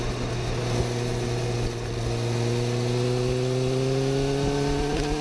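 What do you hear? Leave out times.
Suzuki GSR750's inline-four engine and exhaust running at riding speed, with wind noise.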